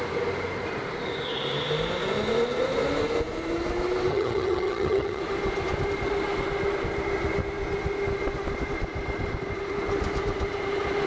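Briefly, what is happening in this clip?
Go-kart's electric motor whining.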